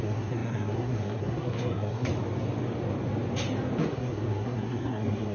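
Steady background hum and murmur of a busy mall food court, with a few light clicks and one sharp knock about three and a half seconds in.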